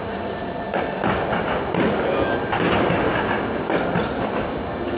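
Distant aerial firework shells bursting, about six sharp bangs spread irregularly over five seconds, each trailing off in a short echo.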